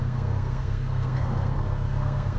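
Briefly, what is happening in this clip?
Polaris RZR side-by-side's engine running steadily while driving along, an even low drone with little change in speed.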